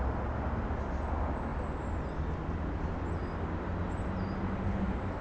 Cofton Hackett, Birmingham, UK - Lickey Hills (boundary)
Recorded on the edge of Lickey Hills Country Park with a Zoom H4N.
21 September 2016